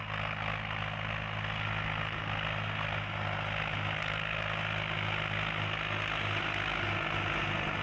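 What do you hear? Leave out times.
Ursus C-360-3P tractor's four-cylinder diesel engine running steadily under load while pulling a tine harrow over dry ground.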